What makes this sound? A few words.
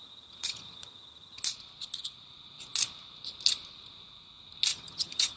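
coins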